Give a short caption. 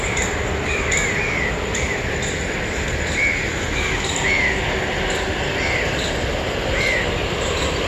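Crows cawing again and again, short calls coming in clusters through the first two-thirds, over a steady low background rumble.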